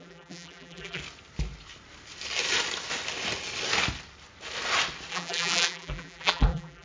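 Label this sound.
cling film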